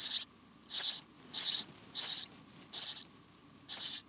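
House sparrow nestlings begging from the nest: a steady series of short, hissy, high-pitched calls, a little more than one a second.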